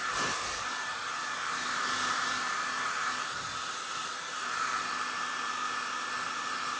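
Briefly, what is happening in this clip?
Hair dryer running steadily.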